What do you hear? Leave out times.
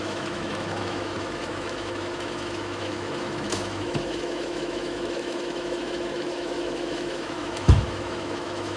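Beef and vegetables sizzling softly in a frying pan, over the steady hum of a portable electric cooktop whose low drone cuts in and out. A wooden spatula clicks against the pan now and then.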